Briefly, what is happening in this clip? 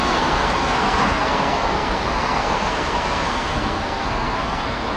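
City street ambience dominated by steady road traffic noise.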